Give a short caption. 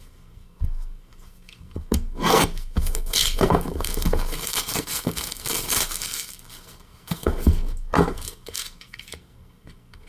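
Packaging of a trading card box being torn and crinkled as the box is opened, in several rustling bursts with sharp clicks and taps of the box and plastic top-loaders being handled.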